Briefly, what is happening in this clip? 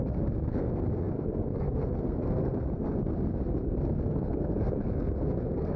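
Steady rush of wind on the microphone of a motorcycle riding at speed in sixth gear, with engine and road noise blended underneath. The level holds even with no sudden sounds.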